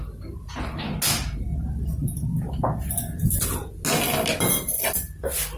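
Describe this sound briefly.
A person eating rice and dal by hand: fingers mixing and scooping rice on a plate, and chewing. It is heard as a string of short, irregular smacks and clicks.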